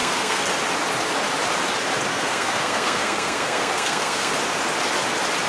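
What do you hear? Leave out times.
Steady rain falling on leafy plants, an even hiss that holds at the same level throughout.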